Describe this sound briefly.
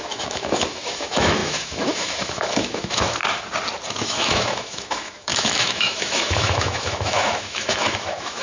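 Stainless steel kitchen press being handled: irregular metal clinks and knocks, two of them sharper and louder, with some rustling between.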